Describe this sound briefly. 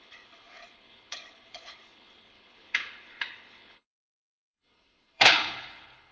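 Glass bowl clinking and tapping as cooked chickpeas are tipped into it from a pan, a handful of separate sharp clinks, some ringing briefly.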